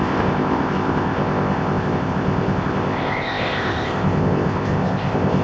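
Freight train's covered hopper cars rolling past: a steady noise of steel wheels on rail, with a faint high squeal about three seconds in.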